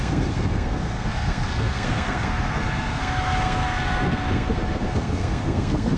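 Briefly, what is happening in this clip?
Wind buffeting the microphone over the steady drone of a Gleaner S77 combine harvesting corn across the field, its machine whine swelling and fading as it works.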